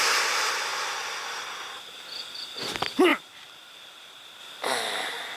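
A man's long breathy exhale, then a short sharp voiced cry about two and a half seconds in, and a voiced sigh near the end. A faint steady high insect whine runs underneath.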